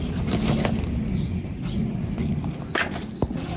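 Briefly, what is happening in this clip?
Workers handling heavy sacks of detergent powder at a metal mixing trough.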